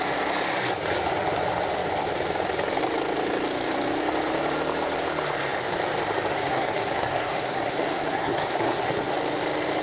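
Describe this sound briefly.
Kawasaki KLR650 single-cylinder engine running under way on a gravel road, its pitch rising and falling with the throttle, under a steady rush of wind and tyre noise.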